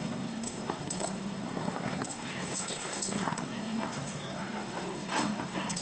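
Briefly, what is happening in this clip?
Two dogs playing: faint dog whimpers among scattered light, high-pitched clicks and jingles from their movement.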